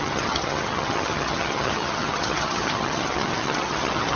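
Steady rain falling: an even hiss with scattered sharp drop ticks.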